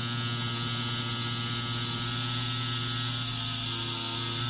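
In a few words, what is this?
engine starter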